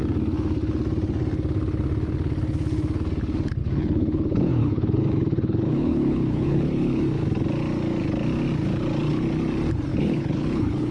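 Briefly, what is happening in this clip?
Enduro dirt bike engine running while riding.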